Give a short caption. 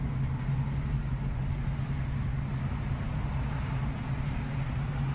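Steady low drone of a car's engine and tyres heard from inside the cabin while driving.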